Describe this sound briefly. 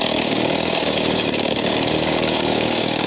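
Power tool working on rock, running steadily at full power without a break, cracking the stone.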